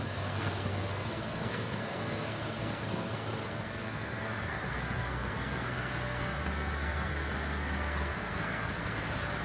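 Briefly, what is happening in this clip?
Waterfall pouring into its plunge pool: a steady, dense rush of falling and splashing water.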